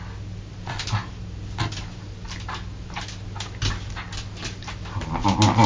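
Welsh terrier growling while it tugs on a rope toy; a low growl starts near the end and becomes the loudest sound. Scattered light clicks and knocks come before it.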